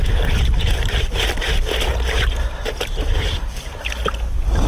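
Wind buffeting the microphone with a steady low rumble, over a run of small knocks and clicks.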